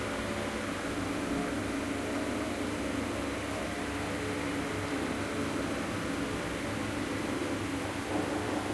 1 minute noise of a cheap table fan. The fan housing rotates and creaks in the process.